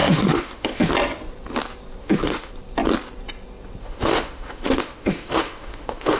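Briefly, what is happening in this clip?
Frozen matcha ice being scraped from a plastic tub and bitten and chewed close to a clip-on microphone.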